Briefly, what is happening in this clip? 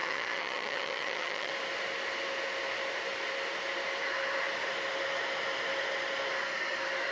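UNIKARA ionic hair dryer with a diffuser attachment running steadily: a constant rush of air with a steady hum.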